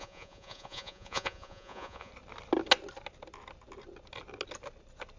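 Laptop RAM module being handled and pushed into its memory slot: light scrapes and small scattered clicks, with one sharper click about three seconds in.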